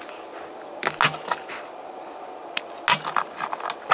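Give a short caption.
Sharp clicks and small metallic clinks from hand-held wire cutters and a wiring connector being worked by hand, five or so scattered through, with light rustling of wires between them.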